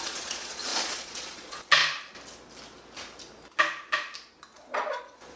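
Metal spoon scraping and clinking against a ceramic bowl as rice is scooped up and eaten. There is a sharp clink about one and a half seconds in and a quick run of several clinks from about three and a half to five seconds in.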